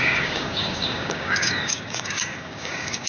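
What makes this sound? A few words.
scissors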